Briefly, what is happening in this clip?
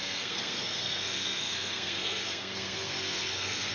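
Steady din of machinery and power tools in a stainless-steel gate fabrication workshop, with a thin high whine and a low hum running through it.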